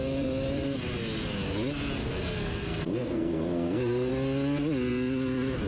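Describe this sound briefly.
Suzuki RM250 two-stroke dirt bike engine, ridden hard: its pitch climbs and drops again and again as the rider opens and shuts the throttle and shifts through the gears.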